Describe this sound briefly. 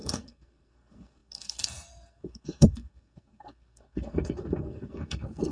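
Scattered sharp clicks and knocks of small hard objects being handled.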